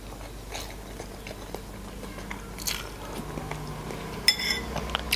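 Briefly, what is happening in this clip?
Metal spoon and fork clinking and scraping on a ceramic plate of rice, with eating and chewing sounds between the clinks.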